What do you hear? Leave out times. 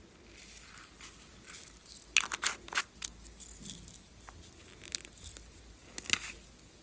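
Small plastic containers handled and opened by hand: a glitter tube and little emoji-ball capsules.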